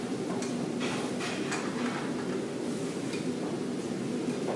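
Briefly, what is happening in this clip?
Metal tongs clinking and scraping against a small metal frying pan as food is stirred and turned, in quick irregular knocks, over a steady low hum.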